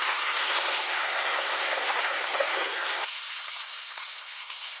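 Hot oil sizzling steadily in a clay pot with mustard seeds, fennel and curry leaves, with small onions added to it. About three seconds in it drops abruptly to a quieter, thinner sizzle.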